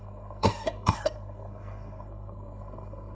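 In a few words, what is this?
cough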